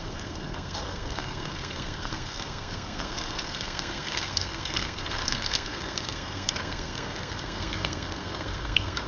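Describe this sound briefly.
Okra pakodas deep-frying in hot oil in a steel kadai: a sizzle with scattered crackles and pops.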